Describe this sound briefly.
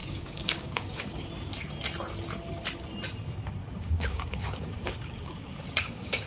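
Close-up eating sounds of a person eating rice and fried food by hand: chewing and crunching bites, with many small sharp mouth clicks and smacks, and fingers mixing rice on a brass plate.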